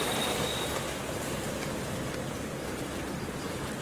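Water splashing and rushing steadily as a dolphin tows a swimmer through the water, churning up spray. A brief high whistle-like tone sounds at the very start.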